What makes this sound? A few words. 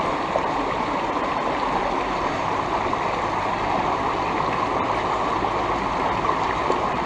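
stream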